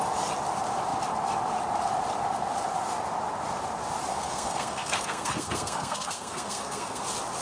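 Pit bull–type dogs playing rough together, with dog vocal noises and paws scuffling through wood-chip mulch, rustling and clicking most busily in the second half. A steady drone runs underneath.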